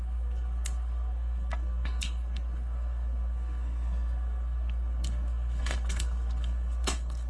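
Scattered small clicks and crunches of someone eating sauced fried chicken with her fingers, the sharpest click about six and a half seconds in, over a steady low electrical hum.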